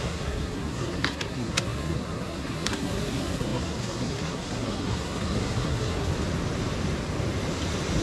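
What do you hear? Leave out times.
Wind buffeting the microphone over the wash of surf on the rocks, a steady low rumble.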